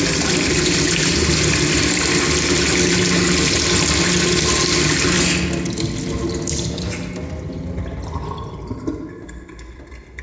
Sound effects > Objects / House appliances
WATRPlmb-Distant Sink, Turn On, Run, Off, Drain Nicholas Judy TDC
A sink turning on, running, turning off and draining in distance.